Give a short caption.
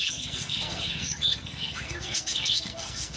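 A flock of caged budgerigars chattering: a continuous stream of quick high chirps and warbles.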